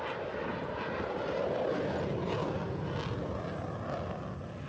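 Military jet aircraft flying past at an airshow: a loud rumble that builds to its loudest about two seconds in, then slowly eases.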